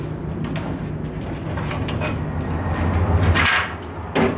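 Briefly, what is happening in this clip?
Willow rods rustling and creaking as they are woven by hand into a basket.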